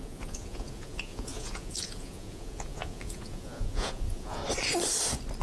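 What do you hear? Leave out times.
Close-miked chewing and wet mouth sounds of eating a soft, cheesy rice casserole, with many small sharp clicks as a plastic spoon scoops through melted cheese in a metal pan.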